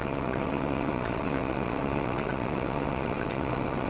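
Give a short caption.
Steady running noise of an HST (InterCity 125) train.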